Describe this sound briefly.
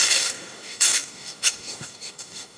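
Camp cooking gear being handled on a mat.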